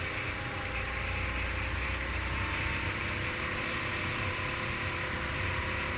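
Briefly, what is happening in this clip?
Racing kart engine at full power on a lap, heard from on board.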